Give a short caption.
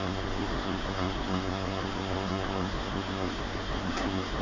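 Steady electrical mains hum, a low buzz with many even overtones, unchanging throughout.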